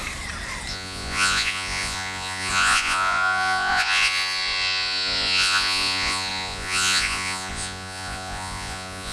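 A man's long drawn-out kiai shouts during a martial-arts demonstration. One cry rises in pitch for about a second and ends in a sharp snap about three and a half seconds in, and a second long cry falls away after it. A steady low rumble runs underneath.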